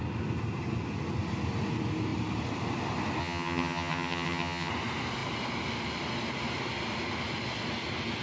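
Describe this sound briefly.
Diesel-hauled passenger train, the KA Ranggajati, passing at a distance. The locomotive engine and the coaches' wheels on the rails make a steady, continuous noise with no horn and no sharp knocks.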